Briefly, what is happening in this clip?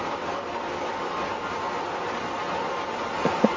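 Steady, even noise of running machinery in a container ship's engine room.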